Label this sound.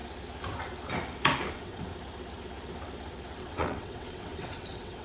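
loader engine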